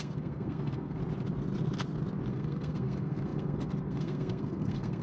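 Tent-frame poles being fitted into a plastic connector: two sharp clicks, about a quarter second and one and a half seconds in, over a steady low hum.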